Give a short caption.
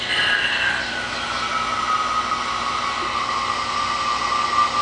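Electric A/C vacuum pump running steadily with a high whine, evacuating a car's air-conditioning system through a manifold gauge set to draw out air and moisture.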